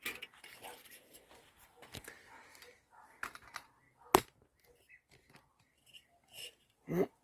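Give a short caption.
Cordless drill/driver driving a screw: a brief burst.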